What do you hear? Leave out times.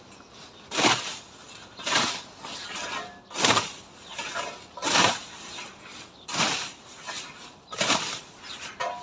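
Hand scythe cutting through thick stinging nettles.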